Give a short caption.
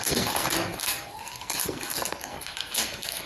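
Thin plastic wrapping crinkling faintly in small hands, in short irregular rustles and ticks, as toy pieces are pulled from their bags.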